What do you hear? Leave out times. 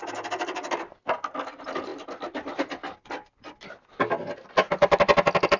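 Ratcheting socket wrench clicking in repeated short bursts of rapid clicks.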